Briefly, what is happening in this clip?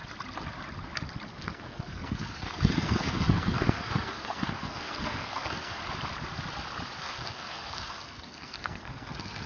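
Water rushing and splashing along the hull and outrigger floats of a Hobie Tandem Island sailing kayak under way, with wind on the microphone.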